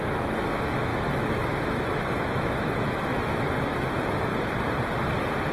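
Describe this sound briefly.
Steady, even rushing background noise of the playing hall, with no distinct ball clicks or other events standing out.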